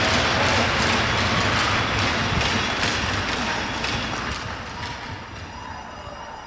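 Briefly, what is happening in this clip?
Audience applauding.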